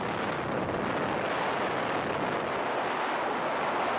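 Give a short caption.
Bass boat running at speed: wind buffets the microphone and water rushes along the hull.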